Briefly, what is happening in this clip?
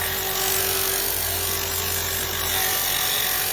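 Allwin MM493C 250 W belt and disc combination sander running steadily with its sanding disc spinning.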